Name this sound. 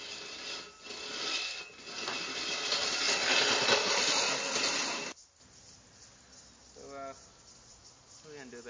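lawn mower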